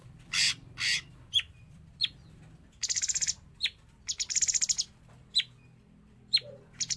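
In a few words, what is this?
leafbird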